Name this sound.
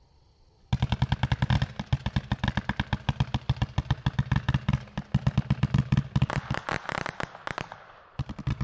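firework cake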